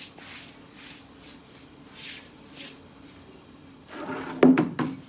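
Short bundled-stalk broom sweeping water across a wet concrete floor in repeated short swishes, then a cluster of loud knocks and clatter about four seconds in.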